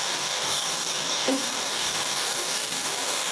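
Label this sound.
vacuum cleaner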